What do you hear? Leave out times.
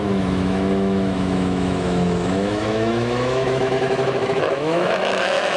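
Car engine revving hard in repeated rising and falling sweeps.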